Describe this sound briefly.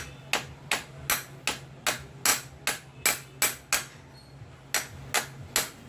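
Hammer blows setting the rivets that hold the bush housing on a cooler motor's steel end plate.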